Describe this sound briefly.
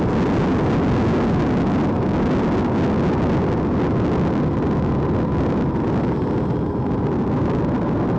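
Loud, steady wind rush over the microphone of a camera on a moving motorcycle, mixed with the motorcycle's engine running at road speed.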